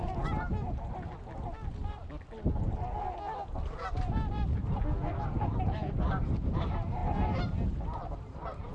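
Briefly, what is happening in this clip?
A flock of Canada geese and trumpeter swans honking and calling over one another, call after call without a break.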